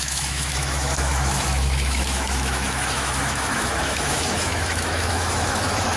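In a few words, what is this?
spring water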